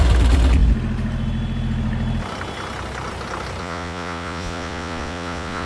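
Motor vehicle engine idling: a steady low hum that drops to a quieter rumble about two seconds in.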